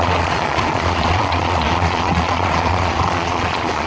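Audience applauding: a steady, dense clapping of many hands that lasts throughout.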